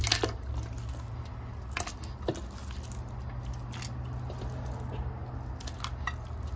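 Large stockpot of pork and water heating on the stove: a steady low hum with scattered small ticks and pops.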